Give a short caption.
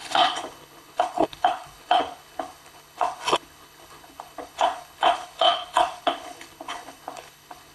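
Knife slicing fresh strawberries on a wooden cutting board.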